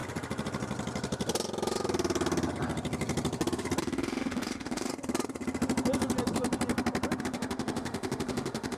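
Off-road vehicle engine running close by, its revs rising and falling, then holding steady from about five and a half seconds in.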